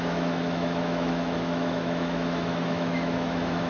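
A heater running steadily: a loud, even machine drone with a low hum underneath.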